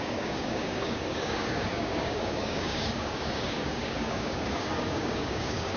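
Escalator running, heard while riding it: a steady mechanical rumble with the rattle of the moving steps.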